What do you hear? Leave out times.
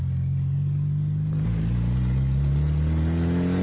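Skoda Felicia 1.3 MPi four-cylinder petrol engine heard from inside the cabin, running at steady revs with small rises and dips.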